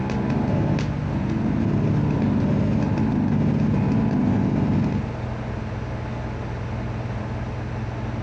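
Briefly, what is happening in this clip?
Electrical hum and buzz from a budget electric bass through its practice amp.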